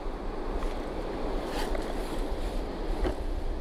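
Ocean surf washing up the beach, with wind rumbling on the microphone and a couple of short clicks, one near the middle and one near the end.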